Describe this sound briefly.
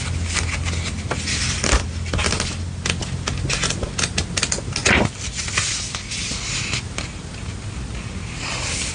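Clear plastic packaging sleeves crinkling and rustling in irregular bursts as paper memo pads inside them are handled and sorted, with sharp crackles here and there.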